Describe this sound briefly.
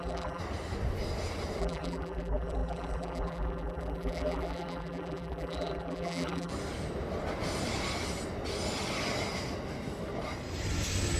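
Amtrak Superliner passenger cars rolling past on a curve, wheels clicking over the rails and squealing.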